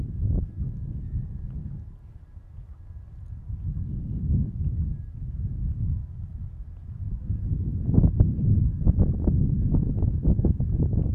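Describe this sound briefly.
Footsteps of a person walking on a paved pool deck, with a low rumble of wind or handling noise on the phone's microphone that swells and fades.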